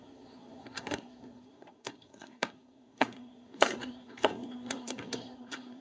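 Fingers tapping on a phone's touchscreen: faint, irregular clicks, about ten in all, a few of them in quick pairs.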